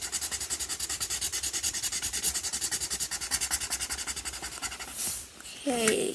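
Felt-tip marker scribbling on paper in rapid, even back-and-forth strokes, colouring in an area. It is faint and stops about five seconds in.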